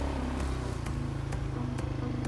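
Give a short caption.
Quad bike (ATV) engine running steadily under way over a rough track, with scattered clicks and rattles.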